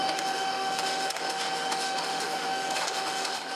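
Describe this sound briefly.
CNC lathe turning the outside diameter of a metal workpiece: a steady high whine from the cut over a hiss, with quick ticks of chips striking the machine's enclosure.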